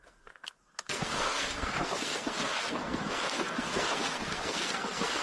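Wading through shallow marsh water and reeds: steady sloshing and rustling with wind on the microphone, starting suddenly about half a second in after a quiet start.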